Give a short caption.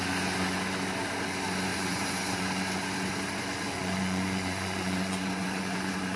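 Kubota rice combine harvester running as it cuts through the paddy, its engine droning steadily and swelling and easing slightly in strength.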